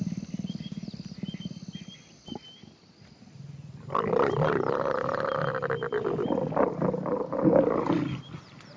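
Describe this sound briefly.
A mating pair of leopards growling.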